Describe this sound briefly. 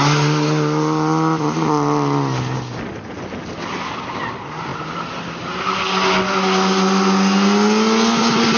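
Small Fiat hatchback's engine revving hard under acceleration.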